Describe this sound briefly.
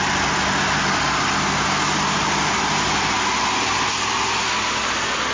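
Heavy trucks and other traffic passing one after another on a busy highway: engines running over a steady roar of tyre noise. One engine note after another comes and goes as each vehicle passes.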